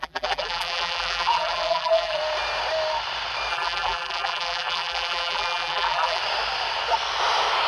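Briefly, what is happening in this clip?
FRS walkie-talkie speaker hissing with static as the squelch opens on an incoming signal. There are a few short bursts first.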